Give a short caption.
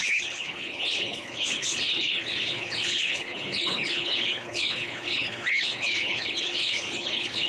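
A cage full of young quail chicks chirping continuously, many short high peeps overlapping with no pause.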